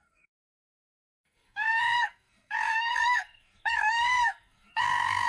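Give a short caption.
Hamadryas baboon giving a run of short, loud calls, each rising and falling in pitch.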